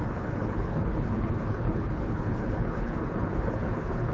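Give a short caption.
Steady road and engine noise inside a moving car's cabin, picked up by a dash camera: low tyre rumble and a hum.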